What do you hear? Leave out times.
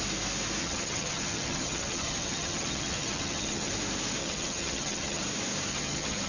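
Waste-plastic PP/PE separating machinery running: a loud, steady mechanical noise with a constant high whine and a low hum, unchanging throughout.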